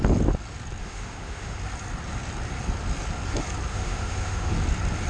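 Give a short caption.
Wind rushing over the microphone of a handlebar-mounted action camera on a moving road bike.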